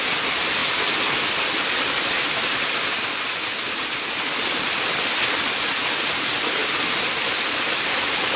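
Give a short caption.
Waterfall cascading down shallow tiers of rough limestone rock, a steady rushing of water.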